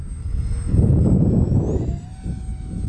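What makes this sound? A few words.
ducted fan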